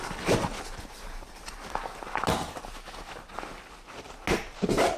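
Straps and plastic buckles of a Drakon 40L roll-top dry bag being handled: a few sharp clicks and knocks, one about half a second in, one midway, and two close together near the end, over faint rustling of the bag's webbing.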